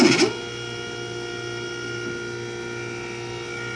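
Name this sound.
stepper motor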